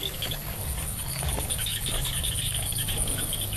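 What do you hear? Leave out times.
Open-field evening ambience: a steady very high-pitched insect drone with a fast, evenly pulsing chirp over it, scattered higher chirps, and a low steady hum underneath.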